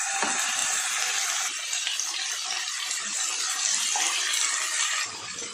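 Marinated chicken pieces sizzling as they go into hot oil with chopped onion, garlic and chili in a frying pan; the steady sizzle drops off about four and a half seconds in.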